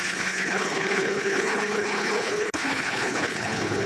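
Electric countertop blender running at full speed, grinding grapes with water into juice: a steady loud whir with a motor hum, broken for an instant about two and a half seconds in.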